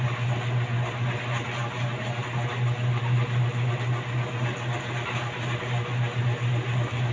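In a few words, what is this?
ladle and wok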